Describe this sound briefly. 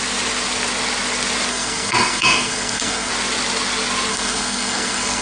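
Onion, tomato and spice masala sizzling in hot oil in a karahi while a spoon stirs it, scraping against the pan.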